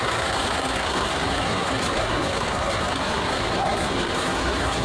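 Diesel engine of an Eicher crane truck idling with a steady low rumble, which grows stronger near the end.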